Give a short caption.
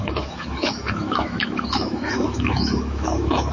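People chewing and smacking their lips as they eat rice, sliced cucumber and dried fish by hand: a scattered run of small wet clicks and light crunches.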